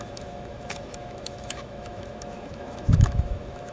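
Small scattered clicks and taps of fingers handling the ribbon cable and wires inside a Panasonic Toughbook CF-30, with a dull thump about three seconds in, over a faint steady hum.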